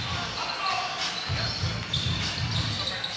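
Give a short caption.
A basketball dribbled on a hardwood gym floor during live play, with indistinct voices of players and spectators echoing in the gym.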